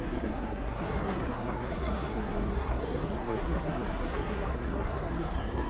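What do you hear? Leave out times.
Forest birds calling.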